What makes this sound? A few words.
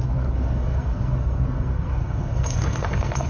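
metal jingle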